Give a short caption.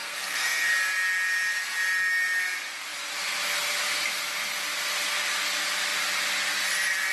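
Angle grinder grinding the floor, scraping off old tile adhesive.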